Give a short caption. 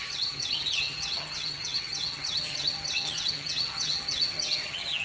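Bird calling.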